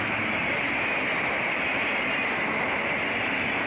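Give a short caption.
Long freight train of autorack cars rolling past at speed: a steady, loud rush of steel wheels on the rails.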